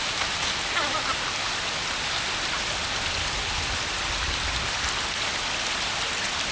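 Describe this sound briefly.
Creek water running, a steady, faint hiss with a few small ticks.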